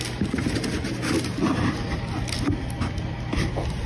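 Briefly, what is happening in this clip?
Hands handling a new leather logger boot over kraft packing paper: scattered rustles, rubs and light knocks.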